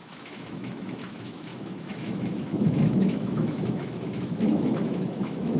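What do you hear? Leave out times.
Steady rain with scattered drop clicks.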